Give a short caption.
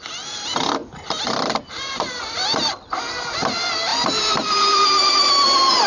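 Cordless drill-driver driving a screw into a timber frame.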